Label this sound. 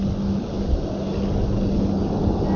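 engine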